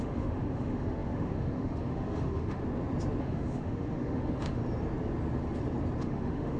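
Steady cabin noise of an Airbus A321 on approach, heard from a window seat over the wing: the jet engines and rushing airflow make a deep, even rumble, with a few faint ticks.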